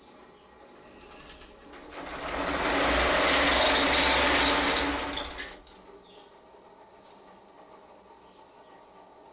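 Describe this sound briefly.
Servo motors of a homebuilt pipe-gantry CNC router driving its Acme lead screws through nylon nuts as it runs a program.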